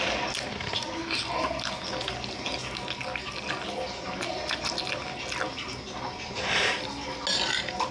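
Metal spoon clinking and scraping on a plate while eating, with chewing; a sharp clink about seven and a half seconds in is the loudest.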